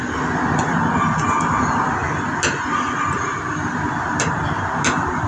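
A handful of faint, irregular clicks and ticks, seven or so, spaced unevenly over a steady low room noise. The last few come close together near the end.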